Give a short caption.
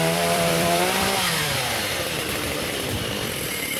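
Two-stroke chainsaws cutting through fallen tree limbs, the engines revving up and dropping back again and again. The sound changes abruptly a few times, as separate takes of saws at work follow one another.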